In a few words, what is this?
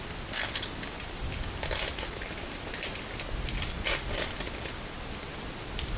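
card pack wrapper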